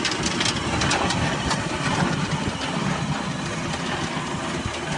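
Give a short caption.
Tractor-driven stone picker at work: a steady engine drone, with the machine's steel rake-grate conveyor rattling and stones and clods clattering through it into the hopper.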